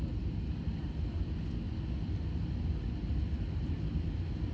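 Steady low rumble inside the cabin of an Airbus A320-family airliner in flight, on its descent to land.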